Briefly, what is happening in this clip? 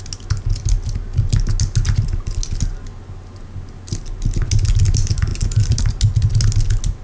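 Typing on a computer keyboard: quick runs of key clicks in bursts, with short pauses, and dull thumps through the desk.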